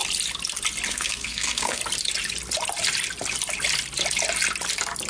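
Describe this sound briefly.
Beef broth pouring in a stream into a hot pan of browned drippings, splashing and bubbling as a wooden spoon stirs the bottom.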